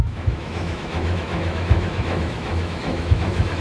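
A mobile phone vibrating on a hard tabletop against another phone: a low buzzing rattle that comes and goes in pulses, with sharp clicks.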